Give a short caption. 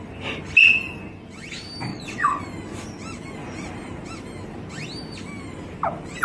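Small white Chihuahua whining in high-pitched whimpers that rise and fall.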